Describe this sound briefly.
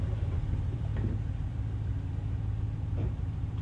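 Ram 1500's 5.7 L Hemi V8 starting up and running at a steady idle.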